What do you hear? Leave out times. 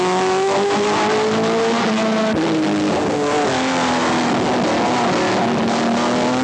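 Ferrari sports cars lapping a race circuit, their engine notes climbing in pitch under acceleration and dropping off again several times as they shift and lift.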